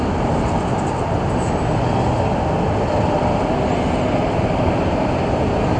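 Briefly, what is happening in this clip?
Steady background rumble and hum with no clear words.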